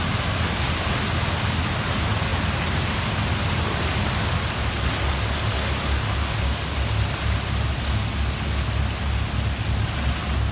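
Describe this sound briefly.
Motorboat under way: the engine running steadily, with water rushing along the hull and wind buffeting the microphone.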